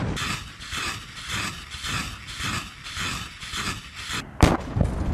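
Military weapons firing in rapid, even succession, about two to three shots a second, each with a hissing rush. Near the end a single sharp bang, the loudest sound, is followed by a low rumble.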